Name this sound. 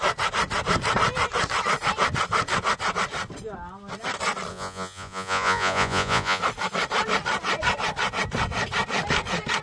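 scraping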